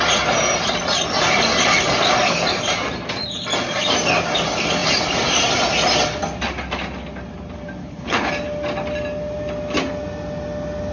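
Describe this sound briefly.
Hitachi EX135 zero-tail excavator's diesel engine running steadily while the boom, arm and bucket are worked hydraulically.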